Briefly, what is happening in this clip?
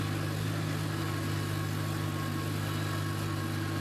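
1953 Farmall Cub's four-cylinder flathead engine running at a steady speed as the tractor drives, heard close up from on board the tractor.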